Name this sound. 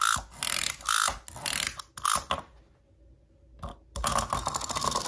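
wind-up toy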